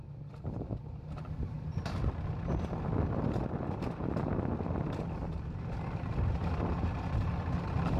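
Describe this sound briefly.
Alpine coaster sled running along its tubular steel rails: a steady low rumble from the wheels on the track, with scattered rattles and clicks throughout.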